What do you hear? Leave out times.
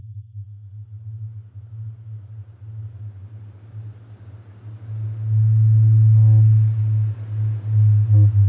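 Ocean ambience: a deep, steady rumble under a soft hiss like distant surf.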